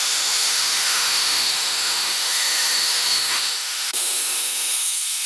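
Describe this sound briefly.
Angle grinder with an abrasive disc grinding the rusty steel blade of a butcher's chopper.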